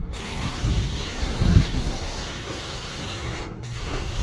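Aerosol can of canola-oil cooking spray hissing in long steady sprays, breaking off briefly twice, as oil is sprayed onto the steel inside a new smoker to season it.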